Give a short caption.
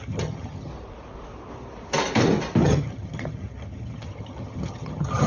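Scattered knocks and scraping of objects being handled and moved about.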